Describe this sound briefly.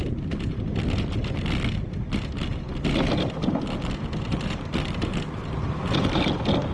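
Bicycle riding over a brick-paved path, heard from a camera mounted on the bike: a steady rumble of tyres on the pavers with wind on the microphone, and frequent small clicks and knocks as the bike jolts over the bricks.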